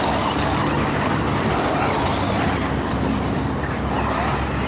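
Radio-controlled off-road buggies racing, their motors whining and gliding up and down in pitch as they speed up and slow down.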